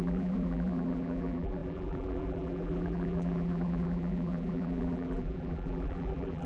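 VW Golf GTI TCR's turbocharged four-cylinder engine pulling hard under full acceleration, its pitch climbing gently and dropping at two upshifts, about a second in and about five seconds in.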